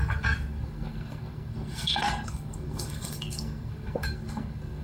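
A knife and fork cutting toasted bread on a plate: a few soft clicks and scrapes, loudest about two seconds in, over a low steady room hum.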